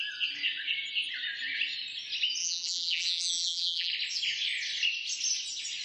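Birds chirping and calling together in a dense chorus of short, falling notes.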